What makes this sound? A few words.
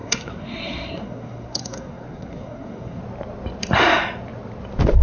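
eating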